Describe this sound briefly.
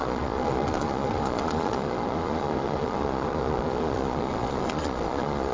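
A steady mechanical rumble with a constant hum and a few faint clicks.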